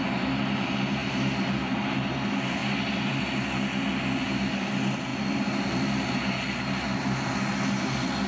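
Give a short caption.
Bombardier Dash 8 Q400's twin turboprop engines running steadily while the aircraft taxis past at close range: a steady low propeller drone with a thin high whine above it.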